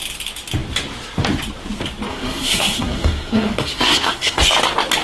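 Devinci Spartan mountain bike being pulled out from among other bikes and wheeled out of a wooden shed: irregular knocks, clatters and scuffs of the frame and wheels against bikes and boards, with a heavier thump about four and a half seconds in.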